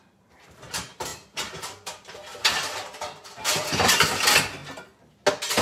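Pots, pans and a bulky appliance clattering and scraping in a lower kitchen cabinet as they are shifted around, ending with a couple of sharp knocks.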